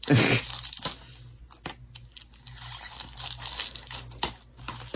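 Packaging being torn and crinkled while a disc case is opened, with a brief louder rustle just after the start, a few sharp clicks, and a long stretch of faint crackling over the second half.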